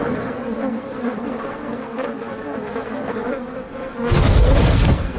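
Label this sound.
flies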